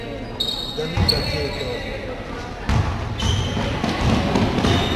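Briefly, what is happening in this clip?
Basketball game sounds in a reverberant sports hall: the ball bouncing on the court, short high squeaks of shoes on the floor, and players' and spectators' voices calling out.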